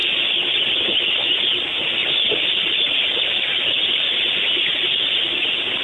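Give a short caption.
Steady, loud hiss with a few faint ticks; no bird call stands out.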